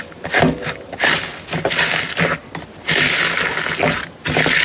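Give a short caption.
Hands working slime: sticky clicks as clear glitter slime is poked.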